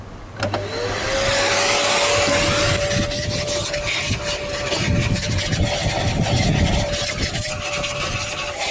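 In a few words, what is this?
vacuum cleaner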